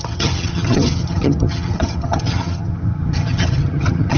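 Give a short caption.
A car door and a boxed alarm bell box being handled on the car seat: a few sharp knocks and clunks.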